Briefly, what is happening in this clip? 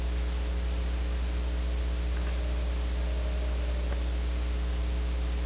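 Steady electrical hum.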